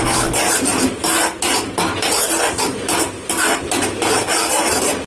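Metal spatula scraping and knocking against the side of a metal kadai, irregularly, as onion and green chilli paste is stirred and frying in hot oil, with a sizzle under it. The sound cuts off abruptly near the end.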